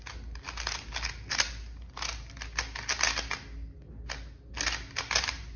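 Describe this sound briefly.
Qiyi MS 3x3 magnetic speedcube being turned fast during a timed solve.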